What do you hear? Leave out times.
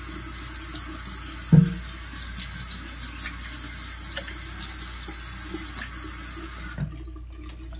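Bathroom sink tap running steadily while water is splashed up onto the face to rinse off a scrub.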